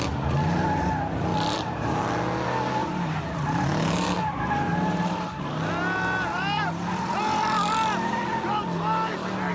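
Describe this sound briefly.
Chevrolet Monte Carlo SS doing donuts: the tyres squeal in long wavering pitches over the revving engine as it smokes the rear tyres.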